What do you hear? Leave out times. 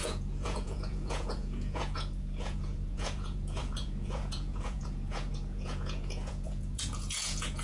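A person chewing and crunching mouthfuls of papaya salad and raw vegetables: irregular crisp bites and wet mouth sounds.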